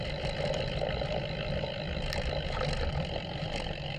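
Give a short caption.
Steady motor-like drone from the vehicle carrying the camera as it travels over a rough dirt track.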